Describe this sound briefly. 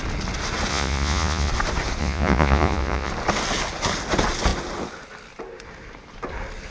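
Mountain bike being ridden down a trail.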